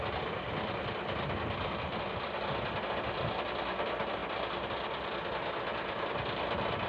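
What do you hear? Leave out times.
Fishing boat's inboard engine running steadily at a constant speed, a loud unbroken drone.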